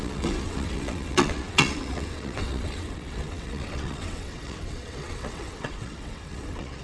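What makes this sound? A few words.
freight train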